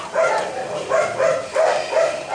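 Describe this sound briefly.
A dog whimpering in a quick run of short, high-pitched cries, a sign of pain as its infected castration wound is treated.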